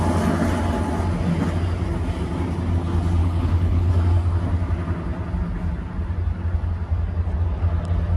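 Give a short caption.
Freight train of autorack cars passing close by, steel wheels clicking over the rail joints.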